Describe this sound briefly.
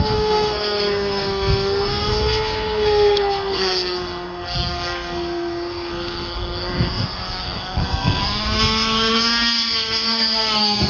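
Ripmax Bossanova radio-controlled aerobatic model plane flying overhead on its .46–.53-size model engine, the engine note rising and falling in pitch as it throttles and manoeuvres. Wind rumbles on the microphone a few times.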